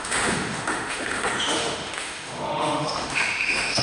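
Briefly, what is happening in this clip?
Table tennis balls clicking and pinging off bats and tabletops in irregular rallies.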